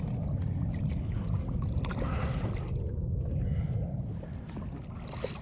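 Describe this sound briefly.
Kayak on open water.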